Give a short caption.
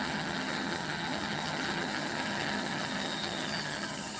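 Large multirotor crop-spraying drone with 30-inch (75 cm) propellers hovering close by with a steady droning hum.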